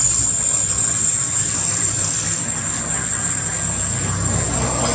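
A steady, high-pitched insect drone, with a low rumble underneath that grows a little louder near the end.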